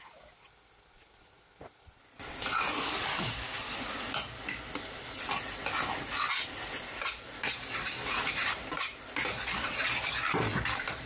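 Minced chicken keema frying in a stainless steel saucepan while a metal spoon stirs it, sizzling with repeated scraping and clinks of the spoon against the pan; the mince is breaking apart as it cooks. It starts suddenly about two seconds in, after a few faint clicks.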